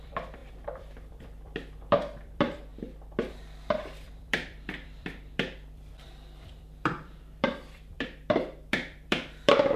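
Sharp, irregular taps and knocks, about twenty of them with the loudest near the end, as a bowl of chopped vegetables is emptied into a stainless steel pot and knocked against it.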